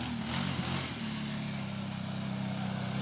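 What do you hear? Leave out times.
Kawasaki Brute Force 750 ATV's V-twin engine revving up and down as the quad is driven through mud, with several stretches of loud rushing noise.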